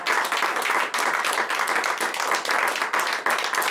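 A small audience applauding, many hands clapping at once in a dense, uneven patter.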